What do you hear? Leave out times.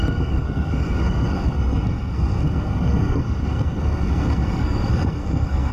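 Sobu Line electric commuter train running at speed, heard from inside the carriage: a loud, steady low rumble of wheels on rails with a faint high whine over it.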